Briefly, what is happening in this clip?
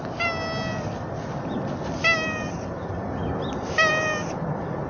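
A stray cat meowing repeatedly at the person filming.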